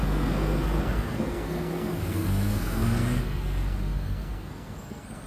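Road traffic: a motor vehicle's engine running close by, its pitch rising for a moment about two to three seconds in, after which the traffic noise fades somewhat.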